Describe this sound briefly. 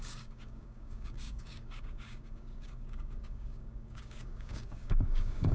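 Nylon paracord rustling and rubbing through the fingers as a knot is worked and pulled tight, with scattered soft clicks over a steady low hum.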